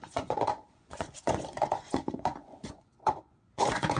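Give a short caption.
Plastic Speed Stacks sport-stacking cups clacking against each other and the mat as they are quickly stacked into pyramids and brought back down, in fast runs of clicks with brief pauses between.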